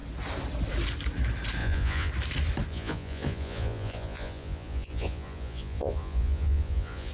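Small clicks and light taps of fingers and long nails handling soft plastic Gel X nail tips, with a sharper click about five seconds in and another about a second later.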